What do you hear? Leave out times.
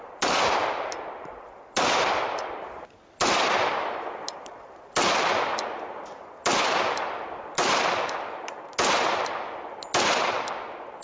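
An Argentine DGFM Sistema Colt Model 1927 1911 pistol firing .45 ACP single shots, each with a long echoing tail.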